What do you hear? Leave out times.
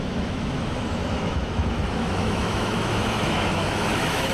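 A large emergency truck's engine running as it drives off down the road, its pitch rising and falling, over road noise.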